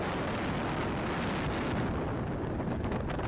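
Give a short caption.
A Bullnose Morris open tourer driving along, its engine running under heavy wind buffeting on the microphone.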